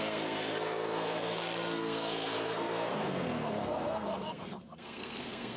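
ATV engine running at steady high revs, then dropping in pitch as it slows, about three seconds in. About four and a half seconds in it cuts off suddenly to a steady hiss.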